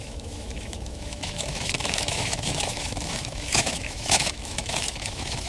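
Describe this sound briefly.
Snowshoe steps crunching in snow.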